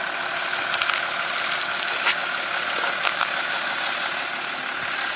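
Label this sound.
truck engine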